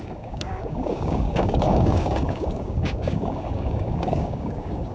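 Wind buffeting the camera microphone aboard a boat at sea, an uneven low rumble, with a few short sharp clicks or taps from handling of the rod and reel.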